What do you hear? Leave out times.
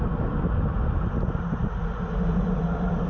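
Steady rush of wind over the microphone of a camera mounted on a road bike at racing speed (about 25–30 mph), mixed with tyre noise on asphalt.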